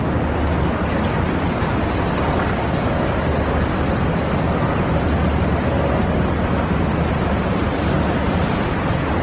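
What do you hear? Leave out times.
Steady outdoor background noise: a continuous rushing hiss with a low hum beneath it, unchanging throughout.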